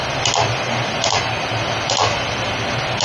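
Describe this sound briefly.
Computer mouse clicking.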